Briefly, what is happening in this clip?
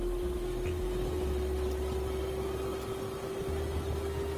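Steady hum of a small motor, its pitch creeping slightly upward, with uneven low wind rumble on the microphone and a couple of faint knocks.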